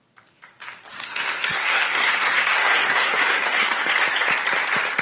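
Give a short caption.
Audience applauding.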